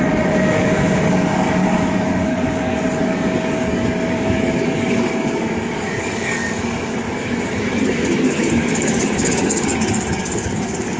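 A train moving away: its steady mechanical whine fades and sinks slightly in pitch over a continuing rumble, with a short crackle about nine and a half seconds in.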